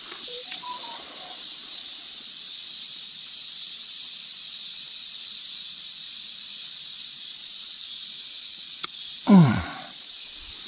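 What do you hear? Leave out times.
Steady high-pitched chorus of night insects.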